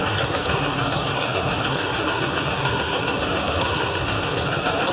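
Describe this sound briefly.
An engine running steadily: a low, even hum with a fine, fast rhythm.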